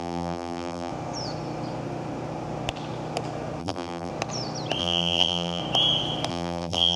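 A whistle gives four even blasts about a second apart, starting about four and a half seconds in: the count-in signal for a children's drum corps. Before it come a few short sharp clicks and a high falling chirp repeating every couple of seconds over a steady low background.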